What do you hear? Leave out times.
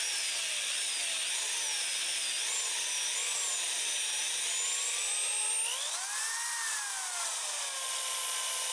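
Electric drill boring a hole through the steel trigger plate of a 330 Conibear trap.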